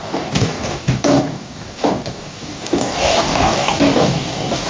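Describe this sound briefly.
Clothes iron being worked over fabric on an ironing board: irregular knocks and scrapes.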